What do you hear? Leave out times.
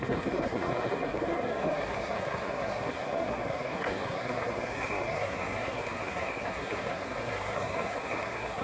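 JCB tracked excavator's diesel engine running steadily under working load with a thin steady whine, and a few sharp metallic knocks as the bucket digs the mud.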